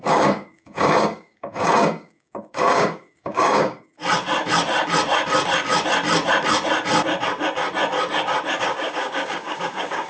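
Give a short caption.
Abrasive strokes worked by hand over wood.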